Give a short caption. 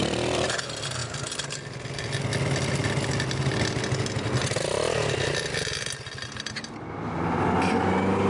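125cc single-cylinder pit bike engine with a makeshift exhaust running and revving as the bike is ridden, its pitch rising and falling with the throttle.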